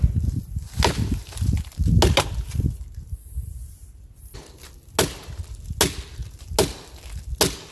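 Hatchet head of a collapsible survival shovel-axe chopping into a fallen log: sharp wooden whacks, a few irregular strikes, a pause about halfway, then four evenly spaced blows under a second apart.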